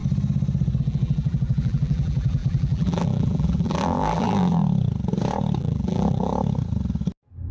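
Royal Enfield Super Meteor 650's parallel-twin engine running loud through its exhaust: a fast, even beat at idle, then revved up and down repeatedly from about two and a half seconds in. The engine cuts off suddenly near the end, and a rising swell of sound begins after it.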